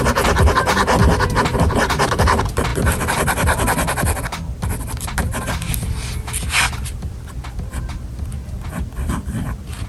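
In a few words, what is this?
drawing on paper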